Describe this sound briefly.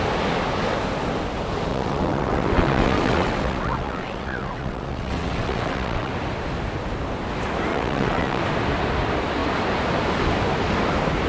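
Small ocean waves breaking and washing up a sandy beach.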